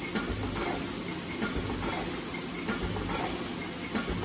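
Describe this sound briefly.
Choctaek C1300 aluminum foil container press line running in automatic production: a steady repeating clatter of press strokes and the stacking mechanism, with regular ticks and thumps, over a continuous hiss of air.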